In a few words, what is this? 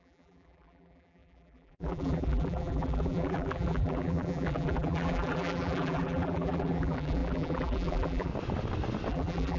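wind noise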